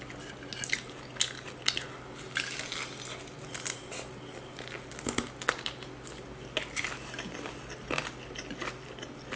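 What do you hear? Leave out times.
Close-miked crunchy bites and chewing of seasoned fried chicken, with many sharp crisp crackles.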